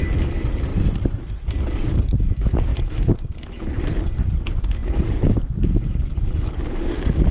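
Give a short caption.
BMX bike ridden fast around a dirt pump track, heard from a chest-mounted camera: wind rushing over the microphone and tyres rumbling on packed dirt, with irregular knocks and rattles from the bike over the rollers.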